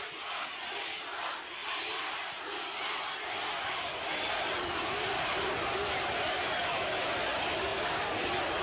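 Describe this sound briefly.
A huge rally crowd shouting and chanting together.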